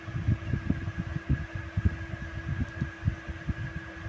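Irregular soft low knocks and rubbing as fingers dab and rub makeup onto a plastic doll, over a steady fan hum.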